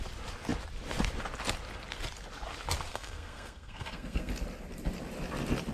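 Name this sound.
voice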